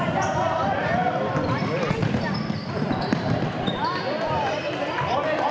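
Basketball gym during a game: many overlapping, indistinct voices of players and spectators, with a basketball being dribbled on the hardwood court. A few short high squeaks, typical of sneakers on the floor, come through the din.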